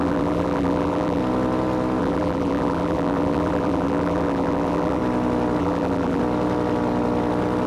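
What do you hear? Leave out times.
Paramotor engine and propeller running steadily in flight.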